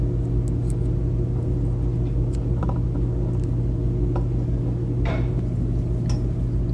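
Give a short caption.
Light scattered clicks and taps of a clear plastic pass-through RJ45 plug and Cat5e wires being handled as the conductors are fed through it, over a steady low hum.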